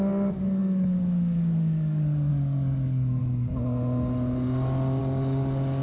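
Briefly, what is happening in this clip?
Yamaha FZ-09's three-cylinder engine running under way, its pitch rising and falling with the throttle as the bike rides through curves.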